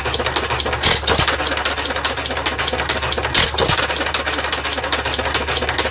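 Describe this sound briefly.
International Harvester Famous 1 hp hit-and-miss engine running with a butter churn reduction gear turning: a fast, steady clatter of gear and valve train.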